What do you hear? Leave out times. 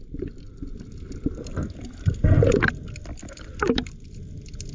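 Muffled water sloshing and gurgling around a camera in a waterproof case, with irregular, breath-like puffs from a swimmer in the sea.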